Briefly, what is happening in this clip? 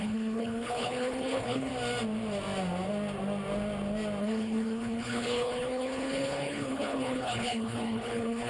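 Race car engine heard from inside the cabin at full throttle, its pitch climbing steadily in each gear and dropping sharply at each upshift, with wavering dips and rises where it slows and shifts down for corners.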